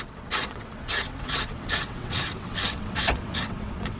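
Ratchet with an extension and 7 mm socket clicking in short, evenly spaced bursts, about two to three strokes a second, as it backs out a gauge-cluster bolt. A single sharper click comes near the end.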